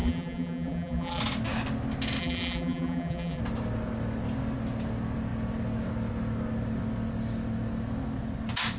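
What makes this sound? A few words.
hum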